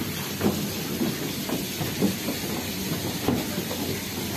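Artificial rock waterfall splashing steadily into a shallow pool, a continuous hiss of falling water with faint voices in the background.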